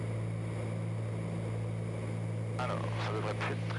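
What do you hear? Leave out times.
Cabin drone of a Cessna 310Q's two Continental IO-470 piston engines and propellers in flight: a loud, steady, low hum with a strong low tone.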